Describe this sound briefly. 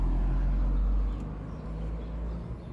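Porsche Macan's power tailgate motor humming steadily as the tailgate moves, worked from the boot button on the driver's door that has just been enabled.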